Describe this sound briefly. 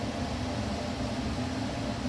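Steady hum and hiss of a fan running.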